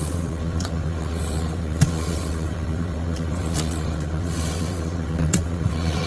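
Handling noise of masking tape being wrapped and pressed around a guitar neck to clamp new binding: soft rustles of the tape and several sharp ticks, over a steady low hum.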